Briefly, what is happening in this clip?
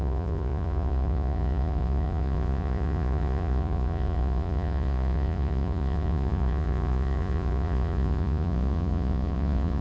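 Boat outboard motor.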